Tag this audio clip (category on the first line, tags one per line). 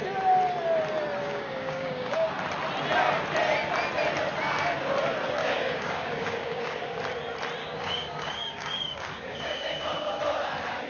Soundscapes > Urban
ALBERDI
BELGRANO
CAB
CELESTE
CLUB-ATLETICOBELGRANO
CORDOBA
FOOTBALL
FUTBOL
PIRATAS
PIRATE
PIRATES-OF-ALBERDI
PUBLIC
SOCCER
STADIUM